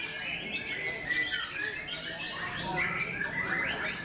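Many caged white-rumped shamas (murai batu) singing at once: a dense, unbroken tangle of overlapping whistles and quick rising and falling phrases.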